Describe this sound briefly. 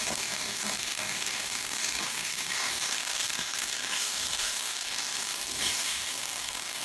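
Tomato and vegetable sauce sizzling in a frying pan as it is stirred with wooden chopsticks, with light clicks of the chopsticks against the pan.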